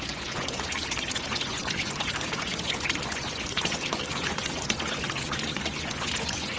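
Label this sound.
water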